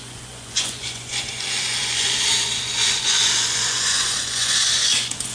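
Craft knife blade drawn through foam board in a long cutting stroke, a scratchy tearing sound with a few sharp ticks near the start and the end.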